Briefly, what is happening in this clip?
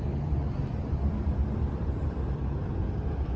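Road traffic on a town street: a steady low rumble of passing motor vehicles.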